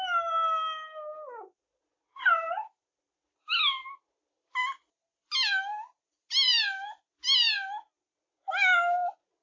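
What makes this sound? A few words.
kitten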